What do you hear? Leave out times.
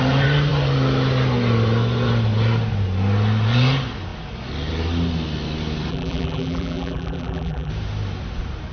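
Land Rover off-road engine revved hard over and over as it works through deep mud, the pitch climbing and falling back again and again.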